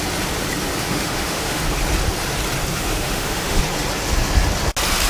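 Strong wind buffeting the microphone: a steady rushing noise with uneven low rumbling gusts, a few of them louder in the second half. The sound drops out for an instant about five seconds in.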